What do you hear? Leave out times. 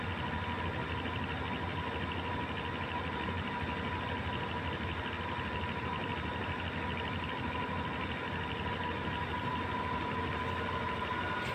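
A tugboat's diesel engine running steadily, giving a constant drone with a steady hum that holds the same pitch and level throughout.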